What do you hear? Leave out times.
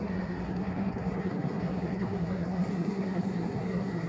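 Diesel locomotive standing and idling.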